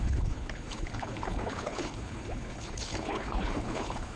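Wind buffeting the microphone, with small water splashes and lapping against a canoe's hull.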